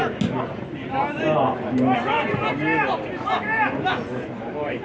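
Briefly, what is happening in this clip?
Spectators' voices shouting and talking over one another.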